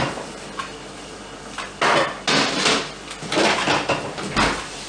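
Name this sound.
refrigerator door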